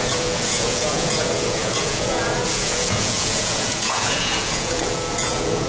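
Shredded cabbage sizzling on a hot teppanyaki steel griddle, while metal spatulas scrape and clack against the plate several times as the cabbage is gathered and tossed. The loudest clack comes about three seconds in.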